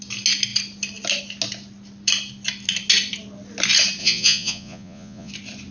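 Steel laminations and a sheet-metal clamp of a small transformer being handled and fitted onto the core: a run of sharp metallic clinks and scrapes, dying away for the last second or so. A faint steady hum sits underneath.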